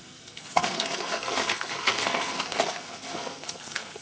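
Hot oil sizzling and crackling in a frying pan of new potatoes and rosemary on high heat. It sets in abruptly about a second in, a dense patter of fine pops and ticks.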